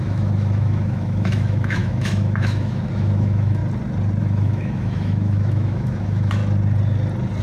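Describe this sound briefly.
A spoon scraping and tapping against a steel plate as masala is spread over fried sardines.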